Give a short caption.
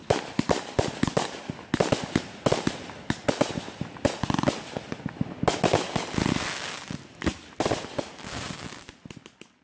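Phantom 'God of Fire X2' 500 gram fan cake firing a rapid, dense string of shots and bursts, coming in louder waves.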